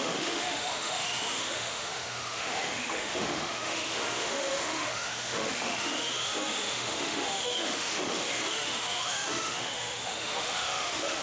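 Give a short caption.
Several Traxxas Slash electric RC short-course trucks racing, their motors whining and repeatedly rising and falling in pitch as they speed up and slow down, with occasional knocks.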